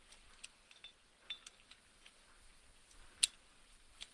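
In-line fence wire ratchet being worked by hand, giving a series of sharp metallic clicks at uneven intervals as the high-tensile wire is tightened. A low wind rumble on the microphone runs underneath.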